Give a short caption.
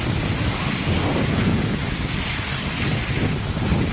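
Wind buffeting the microphone in a steady rush during a fast cross-country ski descent, with the hiss of skis sliding over hard, icy snow.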